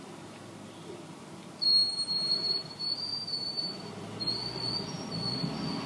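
A thin, high whistle that starts about two seconds in and is held in several broken stretches, each close to a second long, at a nearly steady pitch.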